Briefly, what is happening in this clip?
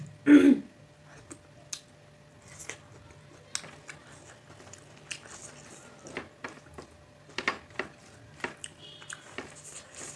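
A person chewing a mouthful of rice and beef curry.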